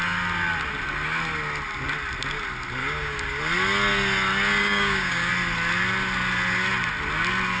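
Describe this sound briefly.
Snowmobile engine running under throttle through deep powder snow, its pitch rising and falling again and again as the throttle is worked.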